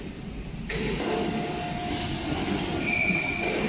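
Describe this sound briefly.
Factory workshop machinery noise: a steady rumble with a held whine, intermittent high metallic squeals, and a few sharp clanks.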